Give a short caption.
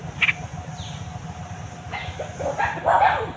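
Birds calling.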